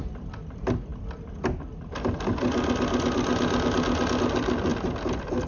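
Computerized embroidery machine starting to stitch about one and a half seconds in and then running at a steady, rapid stitch rate, after a few light taps of fabric being handled in the hoop.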